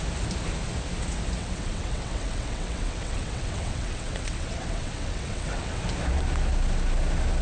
Soundscapes > Urban
20250906 0652 Gergueil mic on Est gutter of Church
Subject : Gergueil's church bells and ambience. Date YMD : 2025 September 06, 06h52 Location : Gergueil 21410 Bourgogne-Franche-Comté Côte-d'Or France. Hardware : DJI Mic 3 magnetically mounted on a side gutter on the east of church. Weather : Not far from raining, maybe even did when I got the mic. Processing : Trimmed and normalised in Audacity. Notes : The "noise" (as in white noise) you hear with the bells isn't saturation, it's some kind of rope mechanism / motor pulling the bells from the inside.
2025, 21410, bell, bells, Bourgogne-Franche-Comte, Chuch, church, Cote-dor, country-side, ding, DJI, DJI-mic3, field-recording, France, Gergueil, light-rain, Mic3, Morning, ring, ringing, September, village